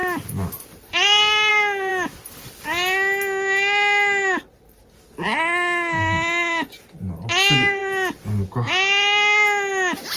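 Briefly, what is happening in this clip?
A cat meowing over and over from inside a wire cage.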